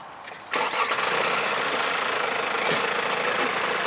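A Mercedes-Benz saloon's engine being started about half a second in, catching at once and then idling steadily.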